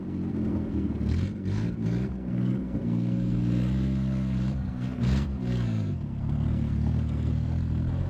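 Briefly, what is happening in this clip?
A small vehicle's engine heard from inside the cabin while driving on a rough unpaved mountain road, with rattling and clatter over the bumps.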